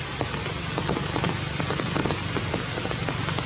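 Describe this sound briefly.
Heavy rain falling steadily, a dense patter of countless drops.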